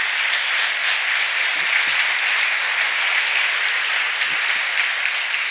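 Audience applauding: a steady wash of clapping.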